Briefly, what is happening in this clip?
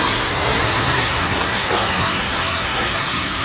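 Steady outdoor wind noise with faint background voices.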